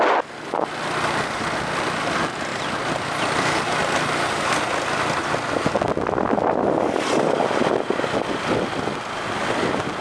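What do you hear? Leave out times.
Motor scooter engine running while riding, with wind rushing over the microphone.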